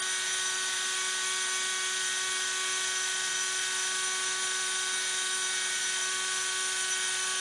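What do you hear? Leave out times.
Small electric milling spindle on an industrial robot running at steady speed: a constant hum with several steady high tones.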